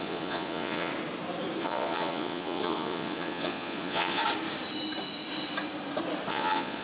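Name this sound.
exercise machine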